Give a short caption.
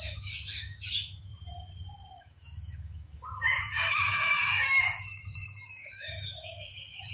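Birds chirping.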